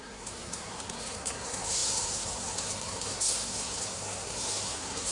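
Food sizzling in a hot frying pan, the hiss swelling in several bursts a couple of seconds apart, over a steady low hum.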